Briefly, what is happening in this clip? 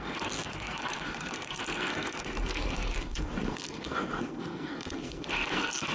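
Fishing reel being cranked to play a hooked carp, its gears whirring and ratcheting unevenly, with a few sharp clicks.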